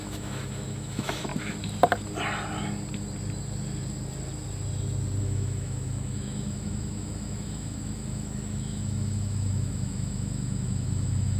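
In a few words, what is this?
insects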